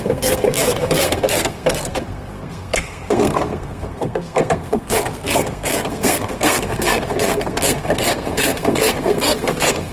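Hand ratchet with an extension clicking in runs of quick clicks, with short pauses, as the window regulator's mounting bolts are tightened snug.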